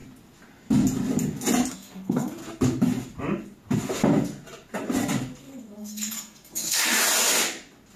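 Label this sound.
packing tape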